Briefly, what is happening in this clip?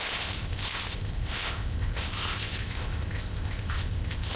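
Foil wrappers of Skybox Metal Universe Champions trading-card packs crinkling and tearing as packs are ripped open by hand. The sound comes in repeated short bursts.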